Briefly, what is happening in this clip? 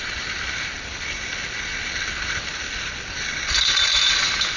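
Skis sliding uphill over packed snow behind a T-bar tow.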